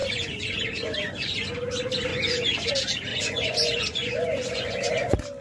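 Many caged diamond doves cooing in a steady run of overlapping low coos, with dense high chirping over them. There is a single sharp knock about five seconds in.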